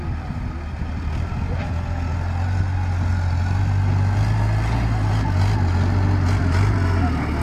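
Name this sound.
wheel loader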